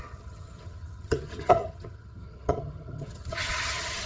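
Hot tadka of oil, browned onion and cumin tipped from a metal pan into a pot of masoor dal. First come three sharp metallic knocks of the pan against the pot. Then, about three and a half seconds in, a loud steady sizzle starts as the hot oil meets the dal.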